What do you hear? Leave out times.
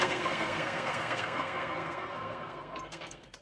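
Metal lathe running.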